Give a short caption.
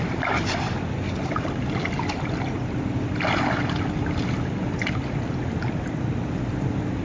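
Shallow river water sloshing and splashing as a man wades in and reaches down by hand to grab a hooked catfish. There are a few short splashes over a steady wash of water and wind.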